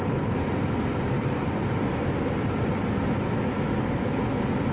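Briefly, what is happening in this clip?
Steady jet engine and airflow noise inside an airliner cabin, heard from a window seat over the wing, with a few faint steady hums running through it.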